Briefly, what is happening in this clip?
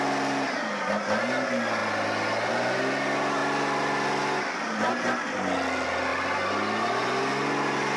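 Heavy truck's diesel engine working hard under load, bogged in deep mud.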